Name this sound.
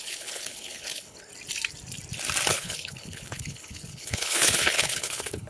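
tumbling media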